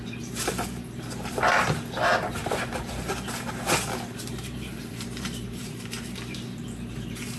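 Hands rummaging in a cardboard box of packed camera accessories: a few short knocks and rustles of packaging in the first half, the loudest about one and a half seconds in, over a steady low hum.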